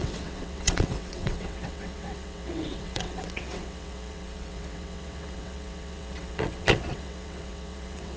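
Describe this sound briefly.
Steady electrical mains hum, with scattered sharp clicks and knocks.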